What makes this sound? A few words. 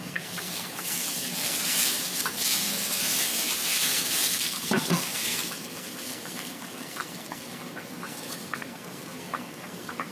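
plastic bag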